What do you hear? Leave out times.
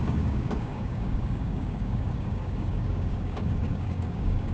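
Car engine and tyre noise heard from inside the cabin as the car drives slowly, a steady low hum.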